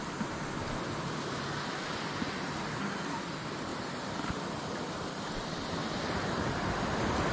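Steady wind and water noise, growing a little louder near the end.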